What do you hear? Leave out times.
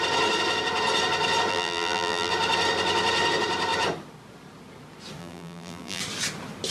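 Electric nose-gear actuator motor running with a steady, many-toned whine as it lowers the nose landing gear.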